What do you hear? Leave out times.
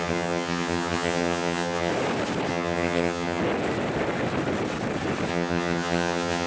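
Steady rushing noise of wind buffeting the microphone over the sea.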